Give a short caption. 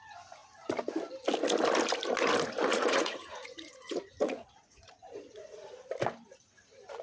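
Water splashing and dripping in a plastic basin as a hand scoops out soaked roots and green chillies, in irregular bursts with a few sharp clicks.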